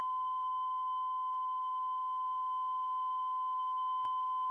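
Steady 1 kHz line-up test tone played with the colour bars at the head of a videotape, one unbroken pure tone at an even level. One brief click about four seconds in.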